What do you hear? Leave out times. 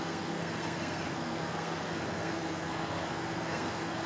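JR Kyushu 811 series electric train starting off slowly from a station, giving a steady low electrical hum.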